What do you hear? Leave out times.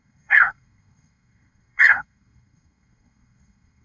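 Grey francolin calling.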